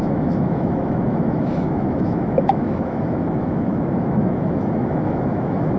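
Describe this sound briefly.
Volcanic fissure vent fountaining lava, giving a steady, deep rushing noise without pause.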